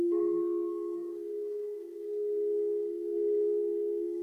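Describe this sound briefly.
Crystal singing bowls ringing.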